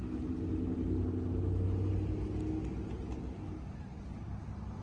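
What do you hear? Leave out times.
Road traffic: cars passing one after another, with engine hum and tyre noise swelling and fading.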